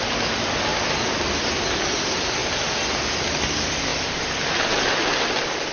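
A large flock of common starlings at roost in pine trees, their massed chatter blending into a dense, steady wash of sound that fades out near the end.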